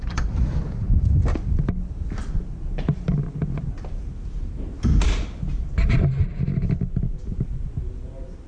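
A series of knocks and bumps, with one loud knock about five seconds in, dying down near the end.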